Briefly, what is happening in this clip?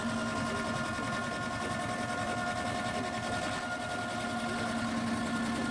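Fowell steam traction engine running with its flywheel turning: a steady mechanical hum and clatter.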